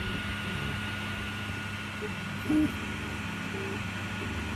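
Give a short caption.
Prusa i3 3D printer at work: a steady fan hum with stepper motors whining in short, shifting tones as the print head moves.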